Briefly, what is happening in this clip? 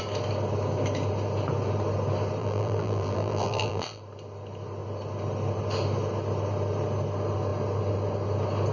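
Cookware and kitchen utensils being handled.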